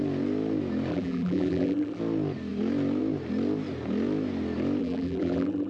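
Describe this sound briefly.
ATV engine under hard riding.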